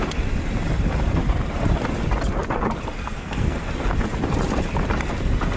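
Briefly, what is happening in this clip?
Wind rushing over a handlebar-mounted action camera's microphone while a mountain bike rolls fast down a dirt singletrack, with tyre noise and a steady run of small rattles and clicks from the bike over the rough ground.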